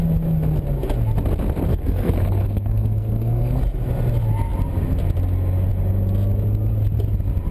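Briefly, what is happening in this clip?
1991 Toyota MR2 Turbo's turbocharged 2.0-litre four-cylinder engine, heard from inside the cabin under hard driving. Its revs rise and fall repeatedly.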